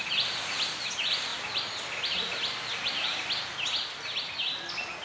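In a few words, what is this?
animal call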